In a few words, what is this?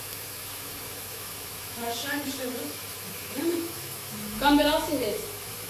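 water tap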